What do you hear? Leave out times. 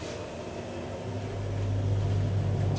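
Schindler hydraulic elevator.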